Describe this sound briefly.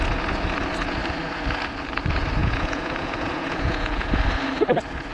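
Wind buffeting the microphone and tyre rumble on asphalt while riding an e-bike, a steady uneven rushing.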